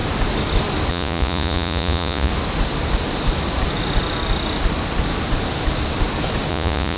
Soundscapes > Nature
2025 09 09 14h50 Combe de poisot H2n Surround mode Q9
Subject : Recording the Combe De Poisot between Gergueil and Poisot. Facing south. Mic a little to the north from the road at the very bottom of the comb. Date YMD : 2025 September 09 14h50 Location : Gergueil 21410 Bourgogne-Franche-Comté Côte-d'Or France. GPS = 47.24703555810057, 4.828994422113224 Hardware : Zoom H2n set in 2 channel surround mode. Held up in a tree using a Smallrig magic arm. Weather : 80% cloudy. 18°c day. A bit of wind. Processing : Trimmed and normalised in Audacity. Removed some wind via a HPF at wind moments.